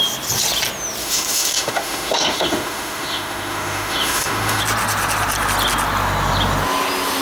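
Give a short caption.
Scattered light clicks and taps.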